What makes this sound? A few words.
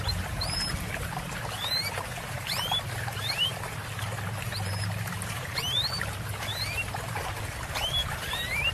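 songbird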